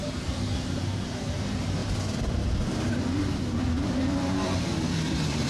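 Motocross dirt bike engine revving, its pitch rising and falling as the rider works the throttle around the track.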